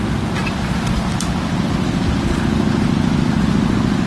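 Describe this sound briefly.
Steady low hum.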